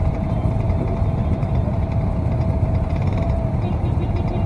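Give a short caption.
Motorcycle engines running in slow, packed traffic, a steady low rumble with wind noise.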